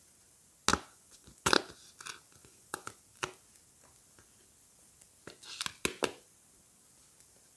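Paper sticker packet being torn open by hand, with short sharp crinkling rips: several in the first three and a half seconds, then a quick flurry of crackles about six seconds in.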